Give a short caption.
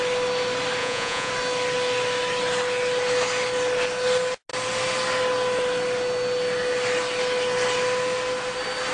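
Vacuum cleaner running steadily with a constant hum, its hose nozzle held against and drawn over a dog's short coat.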